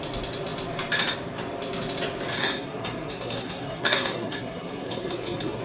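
Steel chain and rigging clinking and rattling as it is handled, with a sharper ringing metallic clink about every second and a half, over a steady low hum.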